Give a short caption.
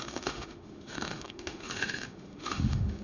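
Crispy deep-fried potato balls crunching as they are bitten and chewed, in two spells of sharp crackles.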